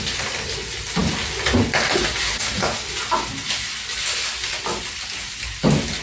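Goat ribs sizzling in a wide frying pan, a steady hiss, with a wooden spatula scraping and knocking against the pan at irregular moments as the meat is stirred.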